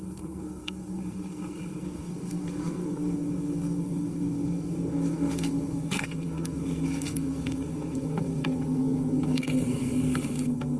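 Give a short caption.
Low engine drone, steady, its pitch drifting slowly.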